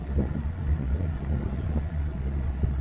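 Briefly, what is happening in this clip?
Trane rooftop packaged AC unit running, its compressor and condenser fans giving a steady low hum. The unit has just been restarted with a freshly cleaned condenser coil and is holding good head pressure.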